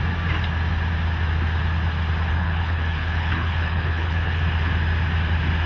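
Heavy vehicle engine running steadily: a constant low drone with a hiss of noise above it, unchanging throughout.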